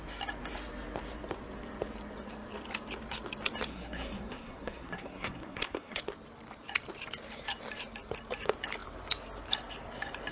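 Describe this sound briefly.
Mealtime eating sounds: frequent sharp clicks of utensils against bowls and plates, over chewing and gnawing on spicy duck feet and pork ribs.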